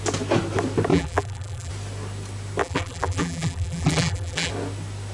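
Scattered clicks and knocks of small objects being handled and set down on a tabletop, the loudest about three and a half seconds in, over a steady low electrical hum.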